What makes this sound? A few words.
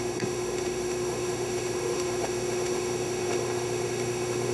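turtle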